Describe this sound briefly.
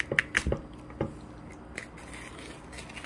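Crisp, blistered skin of a roasted lechon pork belly crackling under the fingers as its cooking string is pulled off.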